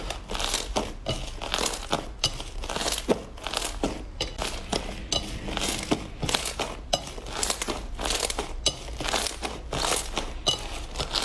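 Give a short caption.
Shimmery green slime squeezed, stretched and kneaded by hand, giving a dense, steady run of small sticky crackles and pops.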